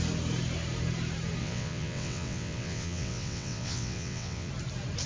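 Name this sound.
engine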